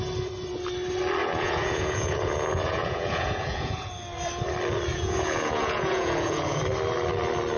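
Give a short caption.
Align T-Rex 550E electric RC helicopter.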